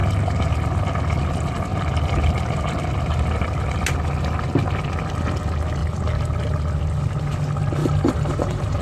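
A pot of string beans and bitter gourd boiling on a wood fire, a steady bubbling hiss. A single sharp click comes about four seconds in, and a few faint ticks near the end.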